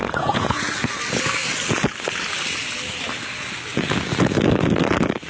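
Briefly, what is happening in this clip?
Water splashing and sloshing close to a phone's microphone, with wind buffeting the microphone.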